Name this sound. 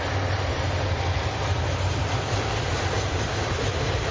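freight train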